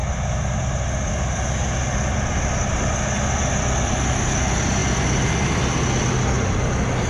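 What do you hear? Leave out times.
Narrow-gauge sugarcane train.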